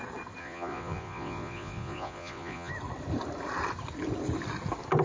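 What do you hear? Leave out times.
Canoe on the water with soft, uneven sloshing of paddle and water against the hull, a faint pulsing high tone in the background.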